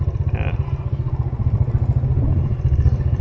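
Low, steady rumble of a motorbike riding along a street at an even pace.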